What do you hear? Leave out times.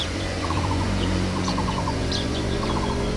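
Birds calling.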